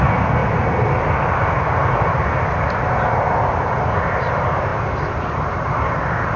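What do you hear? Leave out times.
Airbus A320-216's CFM56-5B turbofan engines spooling up to high power on the runway.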